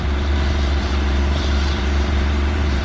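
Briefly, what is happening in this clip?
Farm tractor's diesel engine running steadily under load, driving a PTO-powered flood pump.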